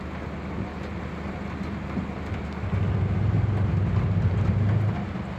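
Floodwater rushing and heavy rain, over a steady low engine hum. About two and a half seconds in, a truck's engine grows louder for a couple of seconds as it drives through the flood, then drops back.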